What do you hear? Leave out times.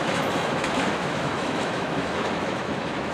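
Freight train cars rolling past: flatcars loaded with large pipe, tank cars and open-top hoppers. A steady rumble of steel wheels on rail.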